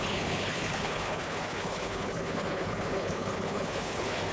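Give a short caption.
John Deere 2720 compact tractor's three-cylinder diesel running steadily while its front-mount rotary broom spins through snow with a loud, continuous brushing hiss.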